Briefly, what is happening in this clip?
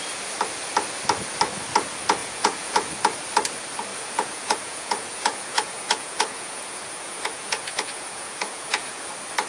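Hammer blows on a long steel drift, driving a brake S-cam bushing through the cam bracket.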